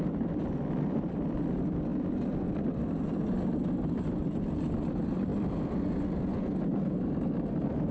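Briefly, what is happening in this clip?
Wheels of a gravity luge cart rolling down a concrete track, a steady low rumble.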